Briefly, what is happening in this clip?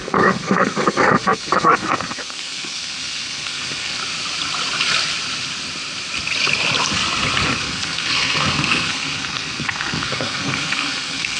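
Kayak paddled through floodwater: paddle strokes splashing and dripping, with scattered sharp knocks.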